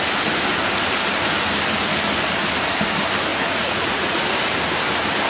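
Heavy monsoon rain falling steadily on trees, leaves and standing water: a dense, even hiss.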